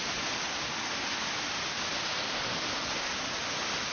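Heavy sea surf breaking and churning against a rocky shore: a steady, loud rush of white water.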